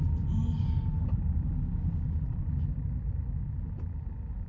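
Road and engine rumble inside a moving car's cabin, a steady low rumble that eases a little toward the end.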